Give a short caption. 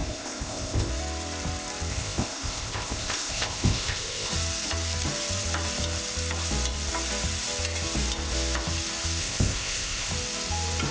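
Chopped onions frying in hot oil in a nonstick pan, with a steady sizzling hiss throughout. A spoon stirring them through the oil adds small scrapes and clicks.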